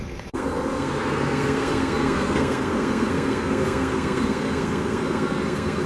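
Steady running vehicle noise: a low engine hum under an even rushing hiss, which starts abruptly under half a second in and holds unchanged.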